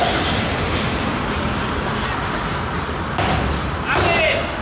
Daimyō, Chuo Ward, Fukuoka, Japan - City Centre Batting Range
Baseball Batting Practice
福岡県, 日本